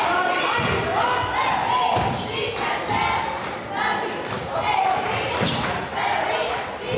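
Basketball bouncing on a gymnasium hardwood court during a game, as repeated short thuds, with people's voices talking throughout.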